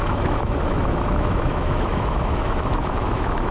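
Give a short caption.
Mountain bike coasting fast down a wet asphalt road: wind rushes over the microphone and the wheels give a humming tone.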